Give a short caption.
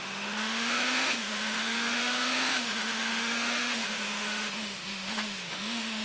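Rally car's engine heard from inside the cabin, its pitch climbing and dropping again and again as it is driven hard, over loud tyre and road noise.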